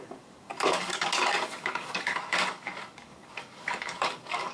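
Hard plastic parts of a dismantled coffee-machine brew unit clattering and knocking together as they are handled and picked out of a box. It is a quick run of rattles and clicks, starting with a burst about a second in and thinning out to scattered knocks.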